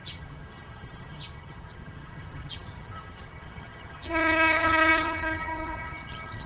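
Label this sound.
train horn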